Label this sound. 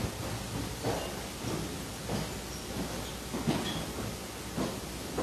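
footsteps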